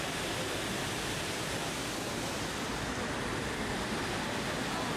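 Waterfall pouring into the river with churning white water below it: a loud, steady rush.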